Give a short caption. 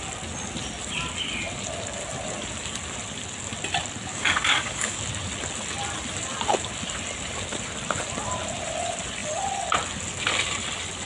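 Vegetable curry sizzling faintly in oil in an iron wok, with scattered sharp pops and spits.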